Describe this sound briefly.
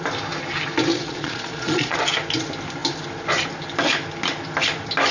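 Sliced onions scraped off a plastic cutting board with a knife into hot oil in an aluminium pot.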